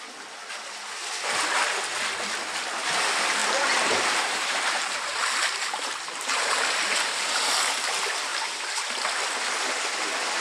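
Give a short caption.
African elephants splashing and sloshing in a muddy waterhole.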